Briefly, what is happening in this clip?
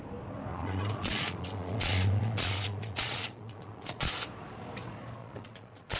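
Hand tools working the bolts of a motorcycle's stator cover (engine side cover): scattered metal clicks and knocks as the bolts are undone and the cover is worked loose.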